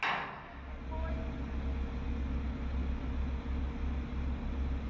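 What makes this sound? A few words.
sledgehammer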